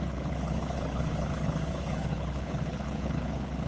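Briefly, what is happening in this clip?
Weight-shift microlight trike's engine and propeller running steadily while it taxis.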